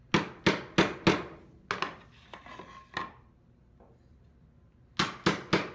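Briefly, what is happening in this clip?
Wooden mallet striking a bench chisel to chop out the waste between dovetail tails in a wooden drawer side. It comes in four bursts of four or five quick blows, with softer knocks between.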